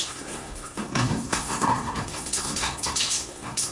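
Water from a leaking shower valve running and splashing onto the shower's tile, with small knocks as the shower handle is handled and fitted back onto the valve.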